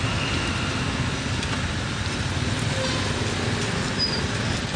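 Steady rumble of road traffic on a busy street, with a few faint short high chirps near the end.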